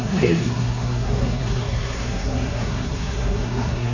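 Steady low hum, the kind a church sound system carries between words, with a word from the preacher's microphone right at the start.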